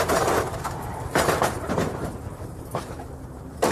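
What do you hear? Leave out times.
Aftermath of a car crash: metal and glass debris clattering and tinkling down in scattered hits that grow weaker.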